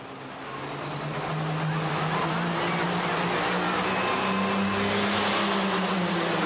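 Light limited super stock pulling tractor's engine at full throttle as it pulls down the dirt track. It grows loud over about two seconds and then holds steady at high revs, with a high whistle climbing steadily in pitch.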